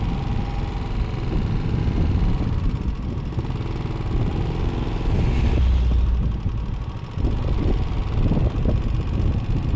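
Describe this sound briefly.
Motorcycle running on the road.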